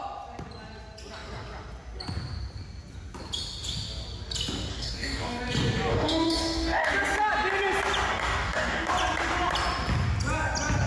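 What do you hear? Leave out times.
Basketball bouncing on a hardwood gym floor during play, with players' shouts and voices echoing in the large hall.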